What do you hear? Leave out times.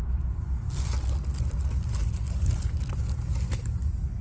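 Paper seed packets rustling and being handled in a plastic box, in a few short crackles, over a steady low rumble.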